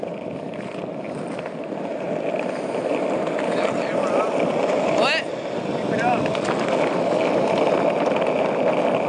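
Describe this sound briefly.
Skateboard wheels rolling fast down a concrete hill.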